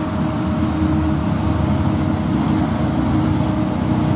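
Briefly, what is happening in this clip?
Mitsubishi Canter dump truck's diesel engine pulling a load of sand up a steep grade.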